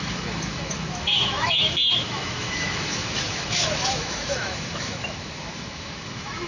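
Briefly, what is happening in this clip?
Street traffic noise with a steady low hum and the background chatter of several people talking.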